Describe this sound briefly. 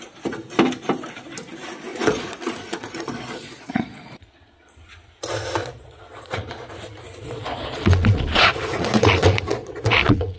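Scattered small clicks, knocks and rustles of hands handling a kiln thermocouple, its wires and ceramic insulator tube.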